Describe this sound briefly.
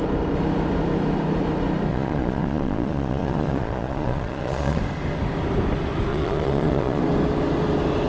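City street traffic: motor vehicle engines running steadily, their pitch slowly rising and falling.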